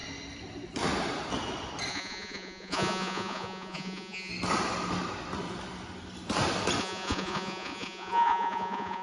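Badminton rally: sharp racket-on-shuttlecock hits, about seven at irregular intervals, echoing in a large hall. Brief squeaks of shoes on the court mat come between the hits, with a longer one near the end.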